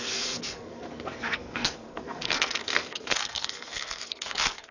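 A trading-card pack wrapper torn open with a short rip at the start, then quick crackling and crinkling as the wrapper and cards are handled.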